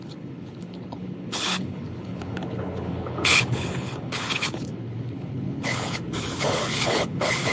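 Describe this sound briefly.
Repeated short spurts of compressed air hissing, blowing dirt out of a motorcycle's spark plug well before the plug comes out.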